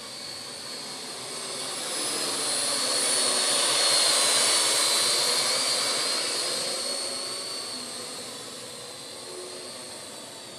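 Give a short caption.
Jet aircraft flying over in the night sky.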